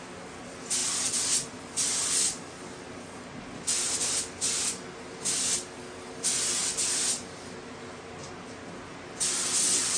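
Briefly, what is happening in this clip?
Compressed-air gravity-feed paint spray gun hissing in repeated short bursts as the trigger is pulled and released on each pass, over a steady low hum.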